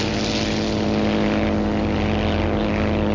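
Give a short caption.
Piston engine of a propeller fighter plane running steadily.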